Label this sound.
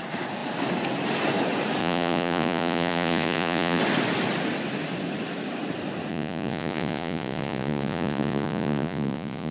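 ocean surf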